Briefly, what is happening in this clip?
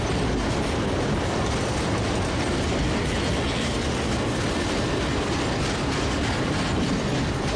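Autorack freight cars rolling past at close range: a steady, loud rumble of steel wheels on rail with a continual clickety-clack of wheels over rail joints.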